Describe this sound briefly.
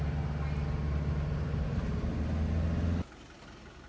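Minibus engine and road noise heard from inside the cabin, a steady low drone with a slight rise and fall in engine pitch as it climbs a winding road.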